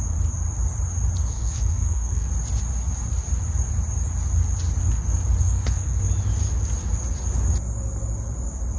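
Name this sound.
insects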